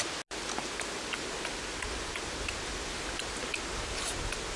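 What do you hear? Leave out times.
Close-up eating sounds.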